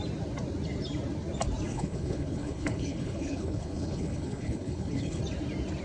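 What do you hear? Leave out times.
Outdoor ambience: small birds chirping now and then over a steady low rumble.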